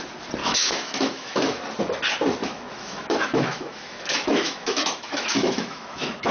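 A husky-type puppy whimpering in short, repeated whines, about one or two a second, with scattered clicks and knocks from its play.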